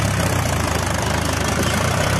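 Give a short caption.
Mahindra 475 DI tractor's four-cylinder diesel engine running steadily as it pulls away with a loaded trolley.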